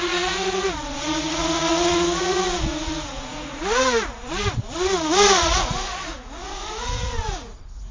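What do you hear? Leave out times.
Quadcopter's electric motors and propellers whining in flight, the pitch swinging up and down continually with throttle changes.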